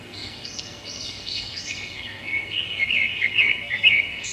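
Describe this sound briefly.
Small songbirds chirping and twittering.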